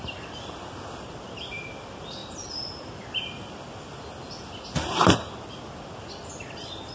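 A flu-flu arrow (heavy cedar shaft, large untrimmed feathers) rushes through the air for a fraction of a second and hits the straw-bale target with a sharp smack, about five seconds in. Faint bird chirps are heard throughout.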